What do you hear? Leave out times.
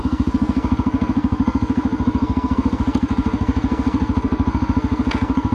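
Honda XLR 250 enduro motorcycle's single-cylinder four-stroke engine idling at a standstill, its beat even and unchanging.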